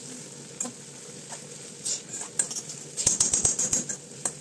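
Sliced onion and fish frying in oil in a metal kadai, with a steady sizzle. A spatula stirs and scrapes against the pan, with a quick run of scraping clicks about three seconds in.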